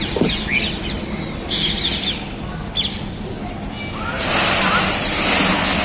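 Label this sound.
birds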